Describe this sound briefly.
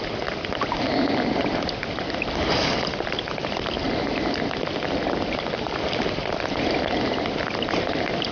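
Rain falling on a river and on a waterproof jacket: a steady patter with small scattered ticks and the rustle of the jacket's sleeves as the hands work.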